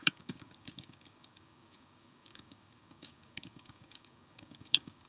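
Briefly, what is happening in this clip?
Typing on a computer keyboard: faint, irregular keystroke clicks in quick runs as a sentence is written.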